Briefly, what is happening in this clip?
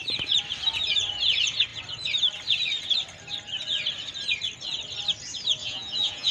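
Many young chicks peeping without pause: a dense chorus of short, high, falling chirps that overlap one another, with fainter lower clucking beneath.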